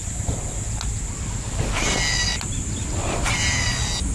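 An animal calling twice, short pitched calls about a second and a half apart, over a steady high insect drone. Two sharp clicks are also heard.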